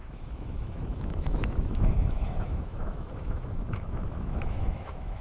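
Wind buffeting the microphone while riding a bicycle, a low rumble that swells about half a second in as the bike gets moving, with scattered small clicks and rattles from the bike over the asphalt.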